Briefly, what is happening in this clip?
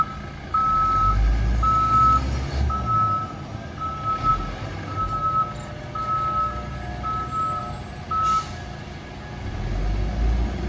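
1996 Volvo WXLL garbage truck backing up.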